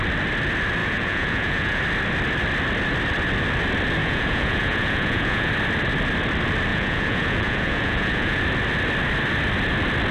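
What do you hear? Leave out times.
Loud, steady hiss that never changes in level or pitch, strongest in one narrow high band; no engine note, gear change or separate event stands out.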